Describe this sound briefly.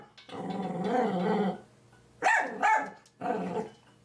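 Dachshund barking in quick groups of two or three, with two longer growls between the groups, at a cat lying in its bed.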